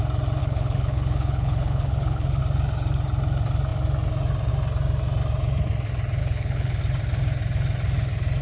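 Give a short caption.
John Deere tractor's diesel engine running steadily as it pulls a tined seed drill through tilled soil.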